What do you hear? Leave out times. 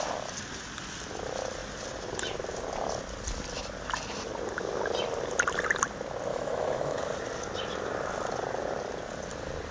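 Chorus of common frogs giving their low, soft croaking calls continuously and overlapping: the mating chorus of frogs gathered in a pond to breed. A few brief clicks stand out briefly.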